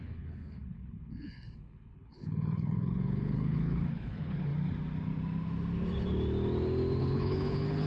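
Aprilia Tuono 660's parallel-twin engine, heard from the rider's position. It runs quietly for about two and a half seconds, then pulls hard and accelerates, with a brief dip about three and a half seconds in and the pitch climbing toward the end.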